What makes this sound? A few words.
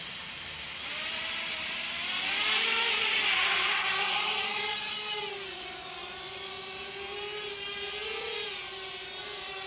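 quadcopter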